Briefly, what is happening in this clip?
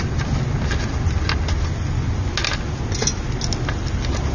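Small wooden twigs dropped one by one into a metal hobo stove, giving scattered light clicks and clinks.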